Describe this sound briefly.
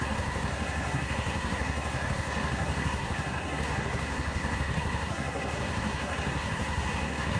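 Mobile rice huller running steadily under load, its engine and milling mechanism humming at an even speed while hulling paddy.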